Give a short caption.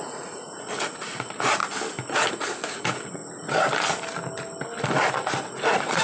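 Stiff clear plastic clamshell packaging crackling and crinkling as it is pried and pulled apart by hand.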